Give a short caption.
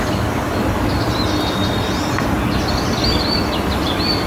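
Small birds chirping repeatedly in short high calls over a steady background hiss.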